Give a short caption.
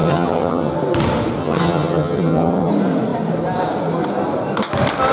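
A basketball bouncing on an indoor court floor, a few single bounces early on.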